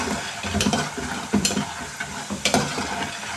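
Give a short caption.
Raw nendran banana slices deep-frying in oil in an aluminium pot, a steady sizzle, while a perforated steel skimmer stirs through them with irregular scrapes and knocks against the pot.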